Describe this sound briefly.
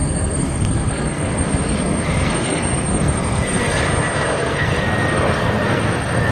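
Frontier Airlines Airbus A321 jet airliner passing close on landing, its engines giving a steady roar.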